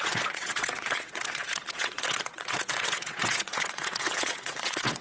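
Thin plastic wrapper of an Oreo cookie package crinkling and crackling as its resealable film lid is peeled back and handled by hand.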